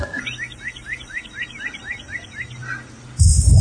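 A bird calling faintly: a quick series of about ten short upslurred notes, about four a second. Near the end a low rumble with hiss comes in.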